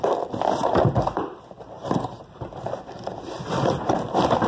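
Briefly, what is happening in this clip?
Cardboard shipping box being torn open by hand: irregular ripping, scraping and crackling of the flaps, with crinkling of brown packing paper inside.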